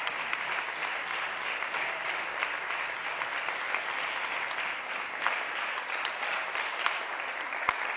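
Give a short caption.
Concert hall audience applauding steadily after a chamber orchestra performance.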